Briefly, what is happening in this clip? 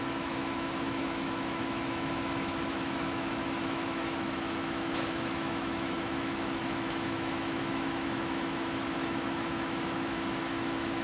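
Footfalls of a torque-controlled humanoid robot walking on a hard floor.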